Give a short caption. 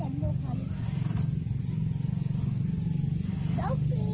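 Children's voices: short gliding calls.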